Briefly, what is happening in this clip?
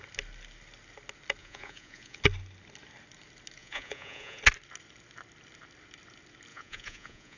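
Underwater clicks and knocks picked up through a GoPro's waterproof housing hanging on a fishing line: irregular flurries of sharp ticks over a faint hiss.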